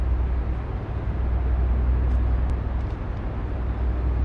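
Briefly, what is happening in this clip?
A container ship's engine running.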